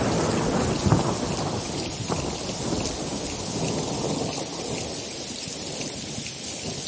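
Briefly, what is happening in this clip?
Steady rain falling.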